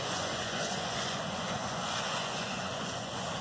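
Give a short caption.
Boeing 737 jet engines in reverse thrust during the landing rollout.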